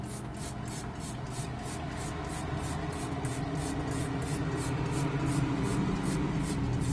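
Hand-held trigger spray bottle pumped rapidly, about four sprays a second, jetting water on a straight-stream setting into the front coil of a window air conditioner to flush dirt through the fins. A steady low hum runs underneath.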